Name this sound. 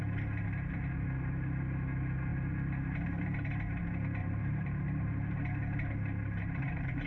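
UTV engine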